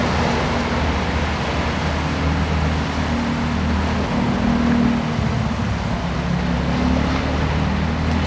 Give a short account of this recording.
sound of the waves, Traffic Sound, On the coast, Zoom H2n MS +XY